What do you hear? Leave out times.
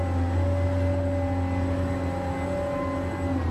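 Huina 1580 RC excavator's electric motors running under load as it works its arm and bucket.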